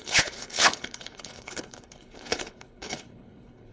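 Foil wrapper of a trading-card pack being torn open and crinkled by hand: a series of short crackling rustles that die away a little after three seconds in.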